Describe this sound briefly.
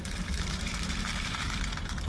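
Dried corn kernels pouring from a plastic bag into a feeder box, a steady crackling rattle of grain with the bag crinkling.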